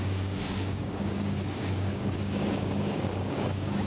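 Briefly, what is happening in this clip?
Cabin cruiser underway: its engine drones steadily under the rush of wind and water.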